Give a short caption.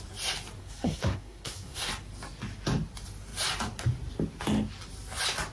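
Tarot cards being dealt off the deck and laid down on a cloth-covered table.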